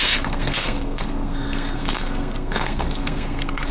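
A sharp knife blade slicing through a sheet of paper in a sharpness test: several short, crisp rasps with paper rustling between them.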